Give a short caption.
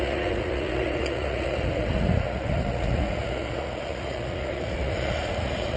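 Strong wind buffeting the microphone in gusts, with the faint steady drone of a distant electric RC aerobatic plane's motor and propeller running through it.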